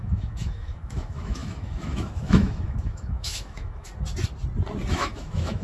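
Scattered light knocks, clicks and rubbing as things are handled and moved on a porch, with one sharper knock about two seconds in, over a low steady rumble.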